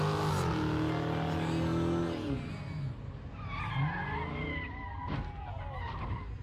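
A Dodge Charger and a pickup truck accelerating away down a drag strip, their engines loud with a falling note that drops off after about two and a half seconds. Then tyres squeal in wavering tones from far down the track.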